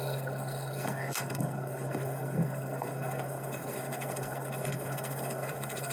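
A single sharp click about one and a half seconds in, a pencil being put down on the desk as it is swapped for a blending brush, followed by two faint knocks a second later. A low, steady hum runs underneath.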